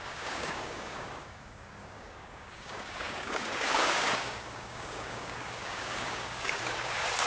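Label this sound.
waves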